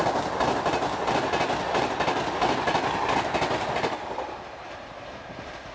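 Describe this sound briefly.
Air horn of a WAP-7 electric locomotive sounding one long blast as the express approaches at about 130 km/h, its pitch dropping as the locomotive passes.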